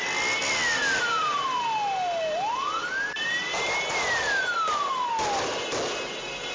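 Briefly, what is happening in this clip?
Ambulance siren cycling through its patterns: a fast pulsing tone.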